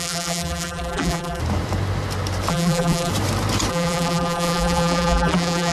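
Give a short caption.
Scattered small plastic clicks and taps as fingers pry at the clips of a car tail light's plastic bulb cover.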